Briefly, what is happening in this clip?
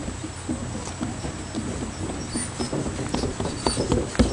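Footsteps knocking on the wooden plank deck of a suspension footbridge.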